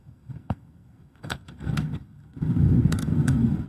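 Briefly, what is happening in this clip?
A mini chainsaw's plastic body, handle and chain being handled and fitted together by hand. Scattered clicks and knocks.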